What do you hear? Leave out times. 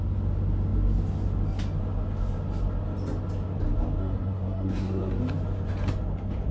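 Hotel lift car moving between floors: a steady low hum with scattered light clicks and rattles.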